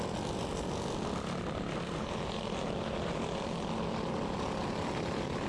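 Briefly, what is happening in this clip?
Minibike's small engine running hard at high revs, its pitch rising and falling now and then with the throttle.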